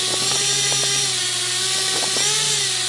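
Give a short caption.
MJX Bugs 3 quadcopter's brushless motors and propellers whining in flight, heard close up from the onboard camera, the pitch wavering as the throttle changes.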